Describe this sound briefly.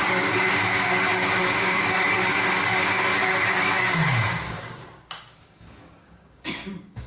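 Electric mixer grinder with a steel jar running at full speed, grinding soaked moong dal with water into batter.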